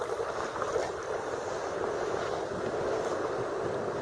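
Sea water washing and lapping against rock and kayak hulls at a sea cave mouth: a steady, even rush of water.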